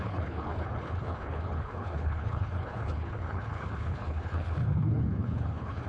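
A steady low rumble under an even wash of outdoor crowd noise, the rumble swelling briefly about four and a half seconds in.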